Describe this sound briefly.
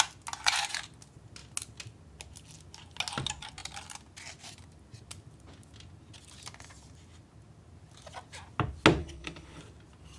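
Hands handling a plastic ice-bottle mold: rubber bands pulled off, hard plastic parts clicking, scraping and rustling.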